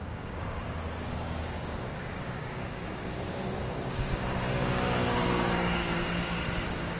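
Engine noise of a passing vehicle over steady street-traffic hum, swelling to a peak about five seconds in and then fading.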